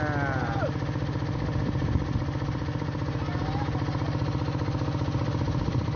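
Engine driving the pond-draining water pump, running steadily with a fast, even beat. A man's voice calls out briefly at the start.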